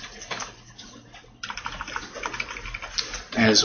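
Typing on a computer keyboard: a quick run of keystrokes with a short pause after about a second, then typing again.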